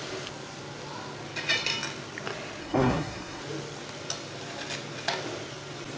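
Metal kitchen tongs clicking and clinking against a glass plate as fried okra fritters are set down on it. There are a few light clicks and one duller, louder thump about halfway through.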